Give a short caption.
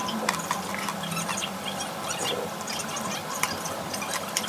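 A spoon scooping thick yogurt from a bowl: soft wet sounds with scattered light clicks of the spoon against the bowl.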